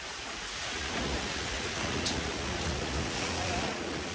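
Ocean surf breaking against the rocks and washing over the cobble shore, with wind rumbling on the microphone; it swells about a second in and stays loud for about three seconds.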